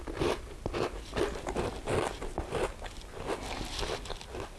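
A person chewing a crunchy butter cookie: a run of faint, irregular crunches, thinning out over the last second or two.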